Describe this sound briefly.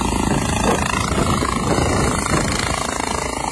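Eurocopter EC135 air-ambulance helicopter's turbines and rotor running on the ground.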